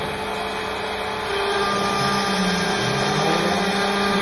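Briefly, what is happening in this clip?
ShopBot CNC router spindle with a 1/8 inch end mill running steadily while cutting its first pass through sheet stock.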